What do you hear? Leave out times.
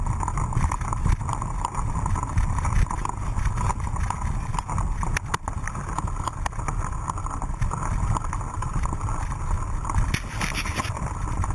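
A mountain bike ridden fast over a rough dirt and gravel trail, heard through a camera mounted on the bike: steady wind rumble on the microphone, with frequent sharp knocks and rattles as the bike hits bumps.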